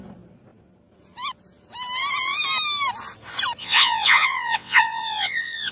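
Rubber squeeze toys squeaking as a car tyre presses them flat: a short squeak about one and a half seconds in, then a run of long and short squeals, each dropping in pitch as it ends.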